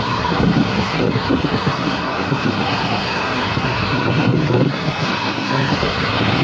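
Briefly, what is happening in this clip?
Boeing P-8A Poseidon's twin CFM56 turbofans on final approach with gear down.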